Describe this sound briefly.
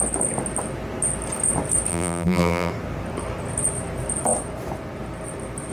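Kitten scampering and scuffling on foam floor mats and a rug while playing with a wand toy, giving a few light knocks.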